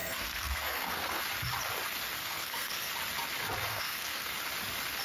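Steady rain pattering, with a few heavier drops landing now and then.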